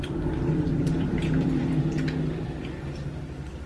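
Eating sounds of fried chicken being chewed off the bone: scattered wet smacks and clicks of chewing, over a low steady hum that fades about two and a half seconds in.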